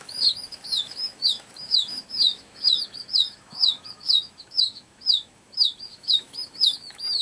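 Day-old bantam chicks peeping nonstop, a run of short high peeps about three a second. The chicks are chilled and shivering, and this is the insistent peeping of cold chicks.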